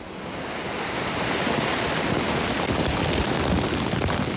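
Aftermath of a close rock blast: a steady rushing noise of flying debris and dust, with scattered small impacts of falling stones, building up over the first couple of seconds.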